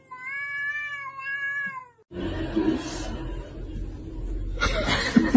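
A long-haired white cat gives one long, drawn-out meow lasting about two seconds. It cuts off abruptly and is followed by a noisy background with a few sharp knocks about four and a half seconds in.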